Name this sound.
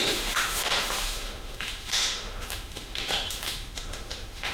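latex gloves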